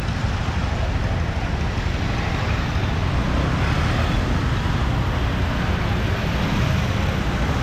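Steady low rumble of street traffic heard from a moving motorbike, with small motorbike and auto-rickshaw engines running close by.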